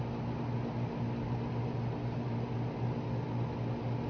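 A steady, unchanging low hum with a few fixed tones and a hiss over it. No thunder or other sudden sound is heard.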